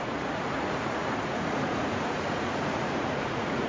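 Fast-flowing mountain river rushing over rocks, a steady unbroken rush of whitewater.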